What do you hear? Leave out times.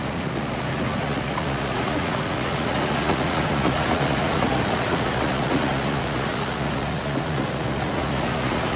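Boat engine running steadily under way, over the rushing wash of the wake and wind on the microphone.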